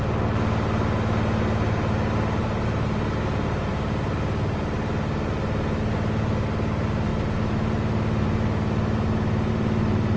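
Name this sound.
aircraft engine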